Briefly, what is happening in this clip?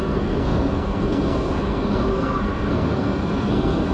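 Freight train rolling past on the rails, a steady, loud rumble of cars and wheels that neither builds nor fades.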